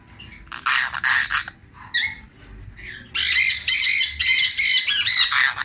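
Brown-throated conure (St. Thomas conure) squawking harshly a few times. Then, from about the middle, a longer rapid run of raspy, chattering parrot vocalisation, a talking conure's mimicked greeting 'ohayō gozaimasu' ('good morning').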